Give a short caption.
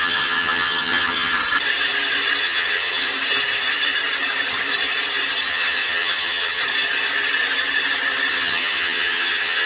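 Cordless drill driving a 32 mm hole saw through the water-wetted bottom of an earthenware jar, a steady grinding whine as the bit cuts the fired clay.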